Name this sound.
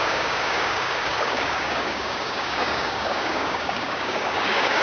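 lake waves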